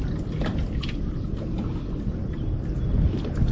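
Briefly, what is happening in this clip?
Steady low rumble of wind buffeting the microphone aboard a small fishing boat, with scattered light ticks and taps throughout.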